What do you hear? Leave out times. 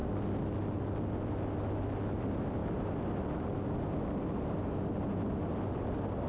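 Light airplane's engine and propeller droning steadily in flight, with air noise, heard from inside the cockpit. The engine is running high in the mountains, where it has lost much of its power.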